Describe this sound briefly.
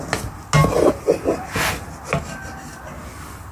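Spoon knocking and scraping against a cooking pot while braised chicken pieces are lifted out of their broth.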